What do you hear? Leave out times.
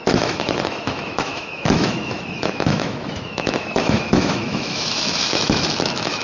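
Aerial fireworks going off in quick succession, with many sharp bangs and cracks.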